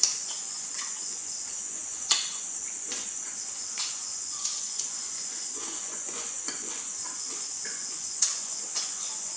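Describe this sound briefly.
Fried chicken wing being torn apart by hand and eaten.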